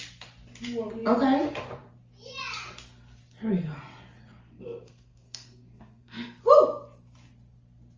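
Crab shell being cracked and picked apart by hand: a run of short, sharp clicks and snaps. Brief wordless vocal sounds and mouth noises come in between, the loudest near the end.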